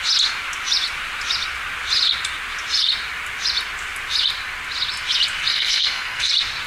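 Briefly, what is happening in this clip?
Bat chittering.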